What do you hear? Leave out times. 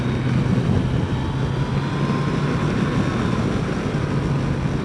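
Sport-touring motorcycle engine running at road speed, its pitch rising and falling again and again with the throttle through the bends, under a steady rush of wind noise.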